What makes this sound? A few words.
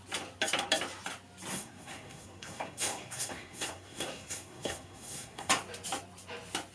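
spatula in pan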